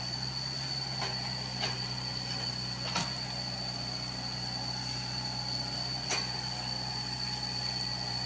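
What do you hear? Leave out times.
Komatsu PC75UU mini excavator's diesel engine running steadily under hydraulic work.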